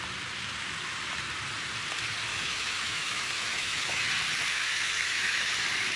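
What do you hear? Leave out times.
N-gauge model trains running on the layout's track, giving a steady rushing rattle of small wheels on rails.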